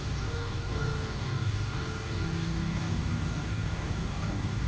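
Electric hair clipper buzzing steadily as it cuts short hair at the back of the neck, set to its closest taper-lever position for a skin fade.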